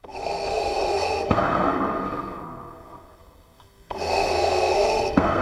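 Hasbro BB-8 toy robot rolling across a wooden floor, its drive motor whirring and the ball rumbling on the boards. The noise changes character a few times as it drives.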